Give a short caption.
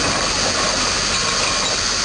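Minimum-gauge (15-inch) train rolling past close by, wheels running on the rails.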